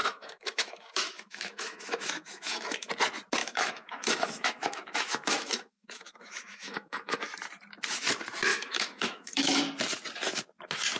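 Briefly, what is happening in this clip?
Cardboard packaging and a small die-cast toy car being handled by hand.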